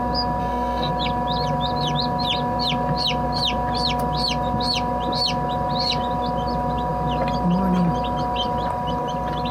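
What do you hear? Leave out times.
Newly hatched chicks peeping inside an incubator.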